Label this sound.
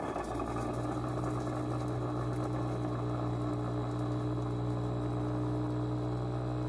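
food chopper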